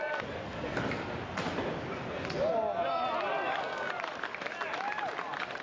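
A crowd of BMX riders shouting and cheering, loudest about two and a half seconds in, over sharp knocks and clatter of bikes hitting the pavement, which come thick and fast near the end.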